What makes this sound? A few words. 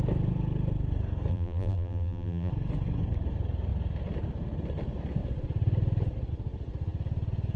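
motorbike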